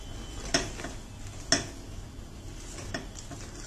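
Wooden spatula stirring thick jaggery syrup in a pan, scraping and knocking against the pan several times, about once a second.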